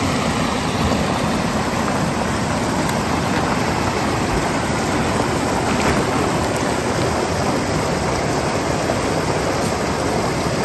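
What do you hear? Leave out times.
Small rocky creek running, a steady rushing of water.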